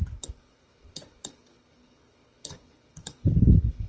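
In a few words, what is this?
mouse clicks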